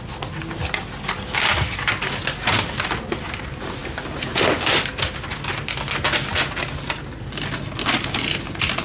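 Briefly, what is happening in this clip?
Manual typewriter being typed on: keys striking in irregular clacks, some singly and some in quick runs.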